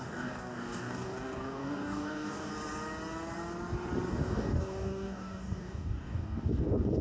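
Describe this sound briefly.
Rotax Max 125cc two-stroke kart engines racing around the circuit at a distance, their pitch rising as the karts accelerate.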